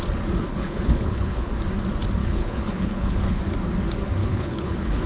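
Wind rumbling on the microphone of a bicycle-mounted action camera while riding, with faint scattered ticks over the steady rumble.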